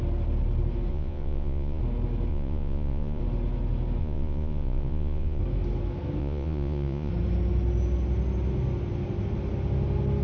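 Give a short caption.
Steady low rumble of a vehicle under way.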